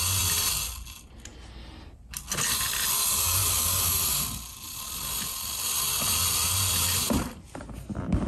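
Clockwork spring motor of a 1950s Alps Mr. Robot the Mechanical Brain tin wind-up robot running as it walks, a whirring gear buzz with the tin body rattling. The sound fades for a second or so twice, and there are two sharp clicks in the second half.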